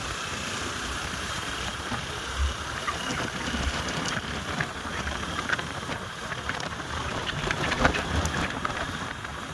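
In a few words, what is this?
road traffic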